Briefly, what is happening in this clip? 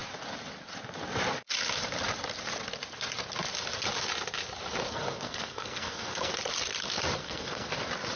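Fresh fan-palm fronds rustling as they are carried, set down and spread out by hand, the rustle coming and going unevenly.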